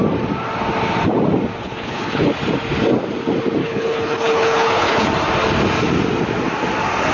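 Twin-engine jet airliner's engines running on the runway, a steady rushing noise with a thin whine through the middle, buffeted by gusts of wind on the microphone.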